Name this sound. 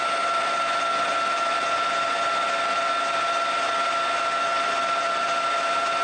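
lathe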